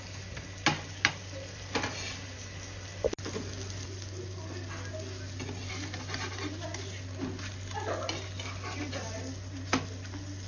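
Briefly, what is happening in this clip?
Chapati sandwiches frying in butter on a nonstick tawa: a steady sizzle.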